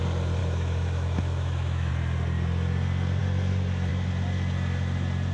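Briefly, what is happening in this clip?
Riding rice transplanter's engine idling steadily.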